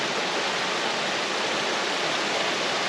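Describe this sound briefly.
Small rocky forest stream running strongly over rocks and a little cascade, a steady rush of water.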